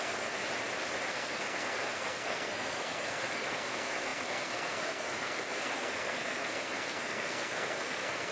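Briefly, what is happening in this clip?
Steady rain falling on wet paving, an even hiss of drops splashing on the hard ground.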